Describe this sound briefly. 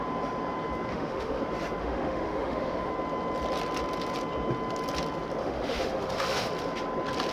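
Steady machine hum with a thin, even whine running throughout.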